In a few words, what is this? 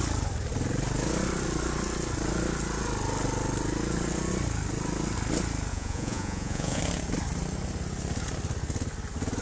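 motorcycle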